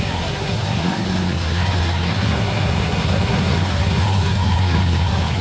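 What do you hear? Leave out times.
Diesel locomotives of a loaded freight train approaching, their engines a deep steady drone that grows slowly louder.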